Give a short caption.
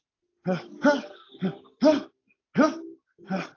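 A man's short, sharp voiced grunts, one with each punch as he shadowboxes, coming in quick runs of two to four with brief pauses between.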